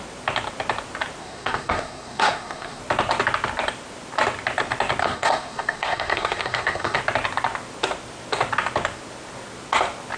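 Typing on a computer keyboard: short bursts of keystrokes with pauses between them, and a few louder single key strikes standing out.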